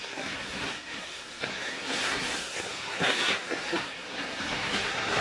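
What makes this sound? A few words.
fabric rustling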